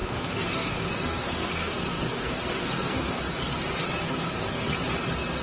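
Crankshaft grinder running, with a steady stream of coolant pouring and splashing over a Volvo Penta 8.1 crankshaft as it spins and one of its journals is ground round.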